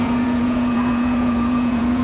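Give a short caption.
A steady low-pitched hum over room noise.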